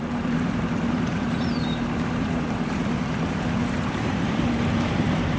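A boat's motor running with a steady low hum, with the hiss of water around the hull.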